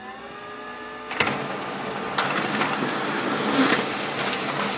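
Xerox B230 monochrome laser printer printing a page: a motor spins up with a slightly rising whine, then about a second and a half in a click starts the steady whirring run of the page feeding through, with a few more clicks along the way.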